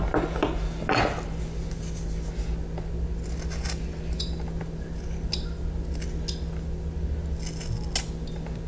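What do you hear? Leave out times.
Carving knife whittling a jelutong block by hand: a run of small, crisp slicing and scraping cuts.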